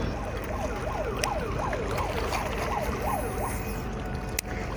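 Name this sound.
siren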